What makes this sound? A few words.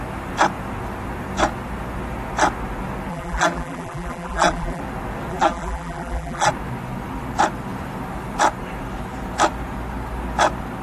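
clock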